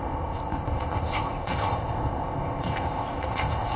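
Axe chopping firewood: three sharp strikes into the wood about a second or more apart, the second the loudest, with lighter knocks between them.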